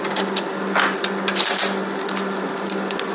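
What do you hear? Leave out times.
Ford Ranger front brake caliper being fitted back over new pads and carrier: scattered light metallic clicks and knocks.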